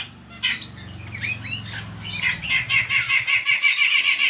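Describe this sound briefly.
Oriental magpie-robin (kacer) singing in a run of short, sharp calls and whistles.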